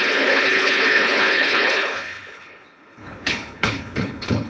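An electric drill runs at a steady whine for about two seconds, then winds down. Four or five sharp knocks follow near the end.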